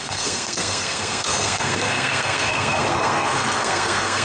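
Metal spoon stirring pork ribs in thick curry sauce in an aluminium pot, with a few sharp clinks of the spoon against the pot, the loudest about one and a half seconds in, over a steady hiss.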